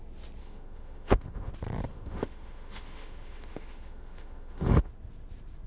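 Handling noise close to the microphone over a steady low rumble: a sharp click a little over a second in, a spell of rustling, and a louder rustling thump about five seconds in.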